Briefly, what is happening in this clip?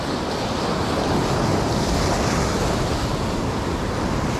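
Ocean surf breaking and washing over a rocky shore, swelling and easing as successive waves come in.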